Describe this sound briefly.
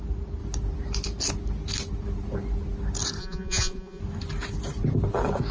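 Small metallic clicks and scrapes as a steel drive-tip shaft is worked in and out of a brass and aluminium screwdriver handle.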